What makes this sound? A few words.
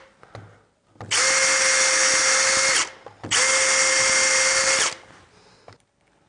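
cordless drill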